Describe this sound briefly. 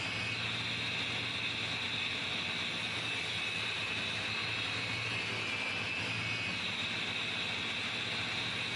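Electric motor-driven belt sander running steadily, its sanding belt whirring as a knife handle is ground against it.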